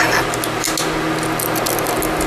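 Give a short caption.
Screwdriver tip scraping and picking at plastic stuck to a small perforated metal speaker cover.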